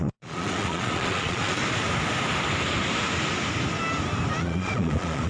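Wind buffeting the microphone over the steady wash of sea surf breaking on a rocky beach. The sound drops out for a split second just after the start, then the wind and surf resume.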